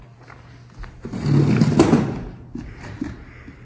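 A person moving about among metal folding chairs on a wooden stage: a scuffling, clattering noise that rises about a second in, with one sharp knock about two seconds in, then a few light steps.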